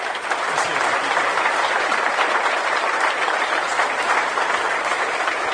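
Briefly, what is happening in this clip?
An audience applauding.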